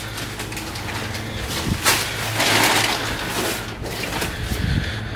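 Plastic wrapping rustling, with light knocks, as a large carbon fibre car hood is handled and lifted; the rustle is loudest in the middle, over a steady low hum.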